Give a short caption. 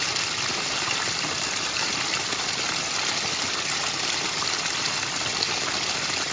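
Water running steadily over a rock in a small cascade.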